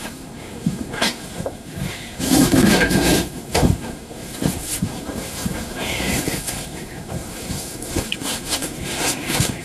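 Workshop room tone: a faint steady electrical hum with scattered light clicks and handling noises, and one louder rustling clatter just under a second long about three seconds in.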